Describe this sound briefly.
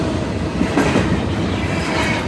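Double-stack intermodal freight cars rolling past at close range: a steady rumble of steel wheels clicking over rail joints, with short high squeals from the wheels.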